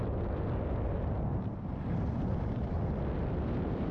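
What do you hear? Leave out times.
Wind buffeting a helmet-mounted GoPro's microphone at skiing speed, a loud steady rumble, over the hiss of skis sliding on groomed snow that thins out briefly several times.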